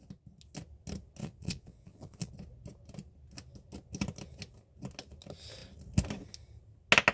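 Irregular light plastic clicks and taps as an action figure's loose head is twisted back and forth on its neck joint, with a louder burst of noise near the end.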